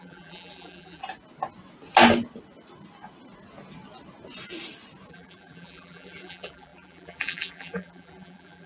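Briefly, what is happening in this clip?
Scattered handling noises of food and wrappers over a metal tray: light clicks, scrapes and rustling.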